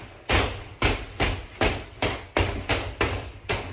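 Boxing gloves landing punches on a hanging heavy bag in a steady flurry, about two to three blows a second, each a sharp smack that fades quickly.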